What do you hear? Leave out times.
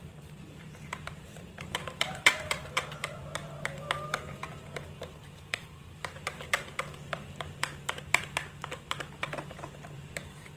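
Metal spoon stirring thick flour batter in a glass bowl, clicking against the glass in irregular runs of sharp taps: the batter being beaten until no lumps remain. A faint low hum runs underneath.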